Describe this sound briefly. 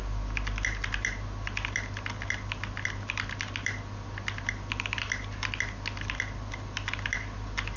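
Typing on a Duck Octagon v3 mechanical keyboard with lubed, filmed vintage Cherry MX Black linear switches and SA keycaps: a steady, continuous stream of keystrokes.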